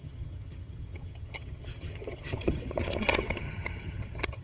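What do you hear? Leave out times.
Scattered clicks and knocks of gear being handled in the bottom of a canoe.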